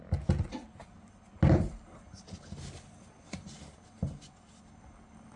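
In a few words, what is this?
shoe handling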